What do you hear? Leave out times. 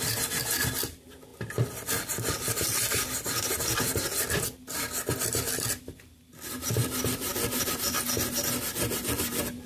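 A hand tool scraping rust off the metal coil frame and ground point of an HEI distributor cap, in rapid back-and-forth strokes.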